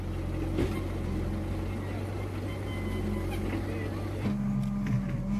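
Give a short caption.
Mini excavator's diesel engine running steadily under load as it digs and swings soil.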